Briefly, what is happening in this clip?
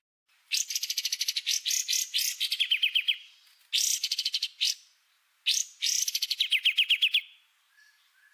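A kapas tembak (white-shouldered triller) singing: repeated phrases of rapid, high, chattering notes, many ending in a quick falling note, with short pauses between phrases.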